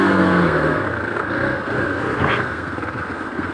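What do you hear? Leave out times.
Hero Xpulse 200 4V's single-cylinder engine running under load as the motorcycle is ridden along a muddy trail, its revs rising and falling again and again.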